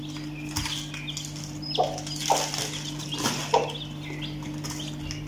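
Young chicks peeping in a cardboard box while an Aseel hen moves and pecks among them, with a few short louder scuffling sounds around the middle. A steady low hum runs underneath.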